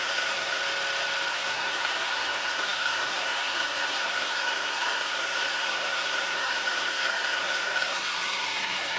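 Metal lathe running with its four-jaw chuck spinning at speed, giving a steady multi-tone whine. About eight seconds in it is switched off, and the whine falls steadily in pitch as the spindle coasts down.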